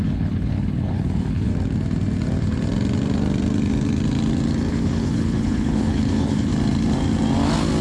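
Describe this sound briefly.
Can-Am ATV engine running steadily.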